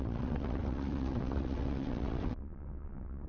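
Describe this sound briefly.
Wind buffeting the microphone over the steady drone of a Mercury 250 Pro XS four-stroke outboard running at cruise, about 4400 rpm.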